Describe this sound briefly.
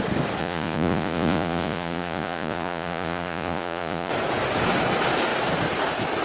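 Wind rushing over the microphone and waves washing against the shore, an even hiss that swells and eases.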